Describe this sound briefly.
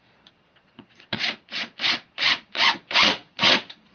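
Rhythmic rasping strokes on a half-inch gypsum drywall sheet as it is worked into place: a few faint scrapes.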